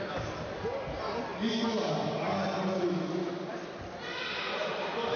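People's voices talking in a large, echoing hall.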